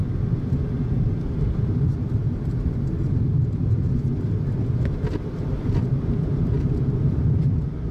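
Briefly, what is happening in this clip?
Car engine and road noise heard from inside the cabin while driving up a winding mountain road.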